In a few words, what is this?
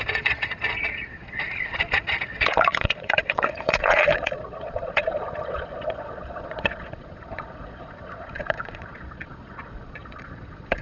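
underwater camera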